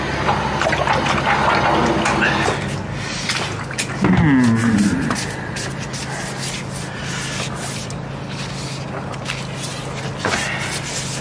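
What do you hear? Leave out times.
Drain jetter hose working under standing wastewater in a blocked interceptor chamber: water gurgling and bubbling over a steady low hum of the jetting machine.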